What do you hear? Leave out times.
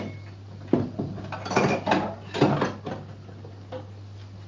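Kitchen clatter of plates, pans and cutlery being handled.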